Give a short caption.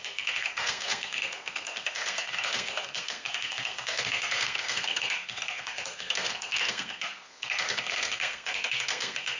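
Logitech G810 Orion Spectrum mechanical keyboard with Romer-G switches being typed on fast and continuously, a dense run of key clicks with a few brief pauses.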